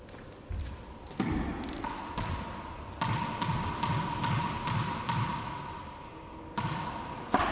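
Racquetball bouncing on a hardwood court floor in a handful of separate knocks, then a sharp crack about seven seconds in as a backhand swing strikes the ball with the racquet. Each knock rings on briefly in the hard-walled court.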